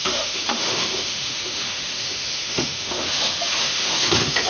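Chicken pieces sizzling as they sauté in a stainless steel wok, with a steady frying hiss. A wooden spatula stirs and scrapes against the pan several times, the loudest strokes near the end.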